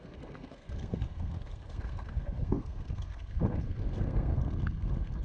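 Wind buffeting the microphone, a low rumble that starts about a second in, with a few light knocks and rustles from handling a spinning rod and reel.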